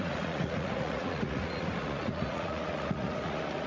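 Football stadium crowd noise, a steady mass of voices from the stands with no single event standing out.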